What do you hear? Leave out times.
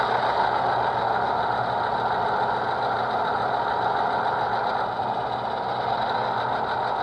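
HO-scale model diesel locomotive's sound decoder playing a diesel engine sound through a small onboard speaker.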